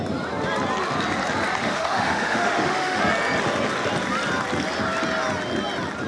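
Stadium crowd at a football match: many voices shouting and calling over one another in a steady din.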